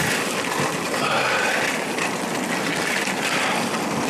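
Steady rolling noise of a moving bicycle, tyres and wind, with faint rattling clicks, picked up by a phone taped to the bike. The noise swells briefly about a second in.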